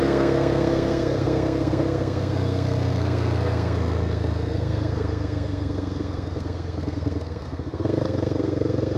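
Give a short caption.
Honda CBR sport motorcycle engine heard from on board while riding.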